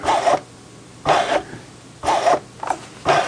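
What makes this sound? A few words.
stroker motor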